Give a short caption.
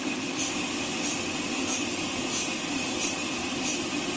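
Horizontal band sawmill running steadily as its band blade cuts through a neem log: a constant machine hum with a regular light ticking.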